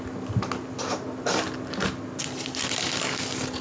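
Unboxing handling noise: a cardboard keyboard box opened and a small mechanical keyboard lifted out of it, with soft rustling and a few light clicks and knocks.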